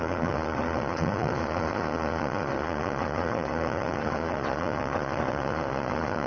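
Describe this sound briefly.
Diesel engine of a heavy recovery truck running steadily as its crane lifts an aircraft cockpit section.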